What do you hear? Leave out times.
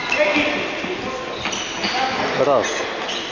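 Players' shouts echoing around an indoor sports hall, with sharp knocks from a futsal ball being kicked and bouncing on the court.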